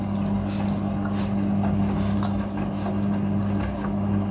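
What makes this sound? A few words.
washing machine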